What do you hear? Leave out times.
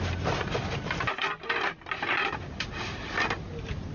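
Folding wooden roll-up camping table being taken from its fabric carry bag and unfolded.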